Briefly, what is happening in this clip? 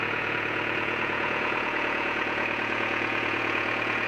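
John Deere 310D backhoe's turbocharged four-cylinder diesel engine running steadily while the backhoe arm is worked.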